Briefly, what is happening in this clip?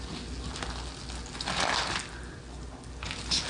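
Bibim-guksu being tossed in a disposable bowl with a metal utensil.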